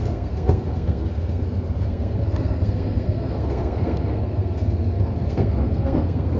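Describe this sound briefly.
Running noise inside a Russian Railways double-deck passenger coach.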